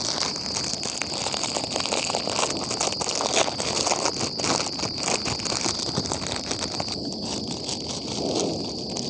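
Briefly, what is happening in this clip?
Insects chirring in a steady high drone.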